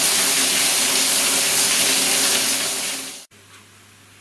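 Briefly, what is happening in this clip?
Water pouring down through a wooden water wheel.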